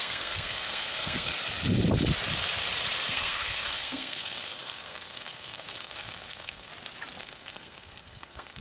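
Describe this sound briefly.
Pot of chicken-leg soup on a wood fire, hissing and sizzling, the hiss starting suddenly and slowly dying down.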